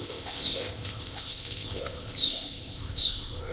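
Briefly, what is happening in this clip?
A bird chirping.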